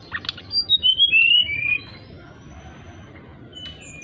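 Brown-chested jungle flycatcher singing: a few short notes, then a quick phrase of clear, flute-like whistles falling step by step in pitch, and a few more whistled notes near the end as the next phrase begins.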